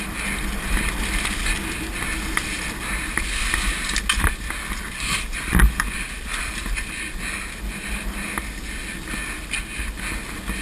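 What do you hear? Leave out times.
Mountain bike riding fast over a leaf-covered forest singletrack, heard through a GoPro: a steady low rumble and rattle of tyres and frame over the ground, broken by a few sharp knocks as the bike jolts over bumps.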